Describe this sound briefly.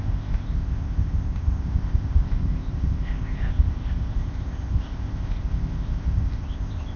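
Low, steady rumble, with faint high chirps here and there.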